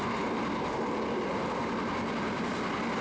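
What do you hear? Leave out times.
JR East 701 series electric train running at speed, heard from inside the passenger car: a steady rumble of wheels on rail with a level hum.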